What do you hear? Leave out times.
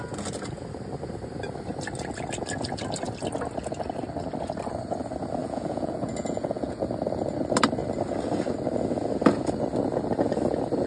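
Aluminium stovetop moka pot brewing on a portable butane camping stove.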